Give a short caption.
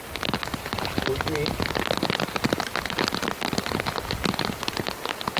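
Rain falling, with many close raindrops striking in dense, irregular ticks over a faint hiss.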